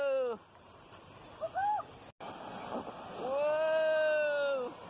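Rushing river water pouring through a small rapid, with a high voice letting out two long, held yells, one at the start and one near the end, and a short rising squeal in between. The sound cuts out for an instant a little over two seconds in.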